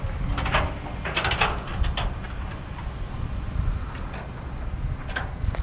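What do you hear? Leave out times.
Wind rumbling on the microphone, with a handful of short, high chirps scattered through it.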